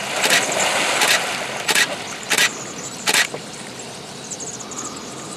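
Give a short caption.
Nile crocodiles thrashing and splashing in shallow water as they tear at prey.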